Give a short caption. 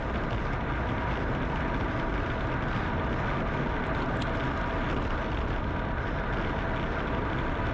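Steady wind rush and road noise on a bike-mounted camera's microphone as a road bike is ridden at about 25 mph, with a faint steady hum underneath.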